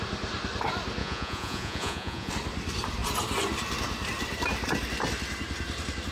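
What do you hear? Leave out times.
Single-cylinder diesel engine of a two-wheel power tiller running with a fast, even chugging.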